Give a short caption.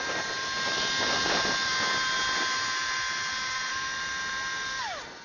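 Wood-Mizer LT70 portable band sawmill cutting a beetle-killed pine log.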